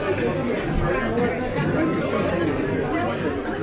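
Indistinct chatter of several people talking at once, with no single voice standing out.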